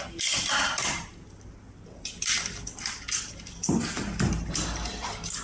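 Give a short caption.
Metal wrench clinking and rattling on the axle nuts of an electric scooter's rear hub motor as they are loosened: a run of short, irregular metallic clicks and clatters with brief pauses.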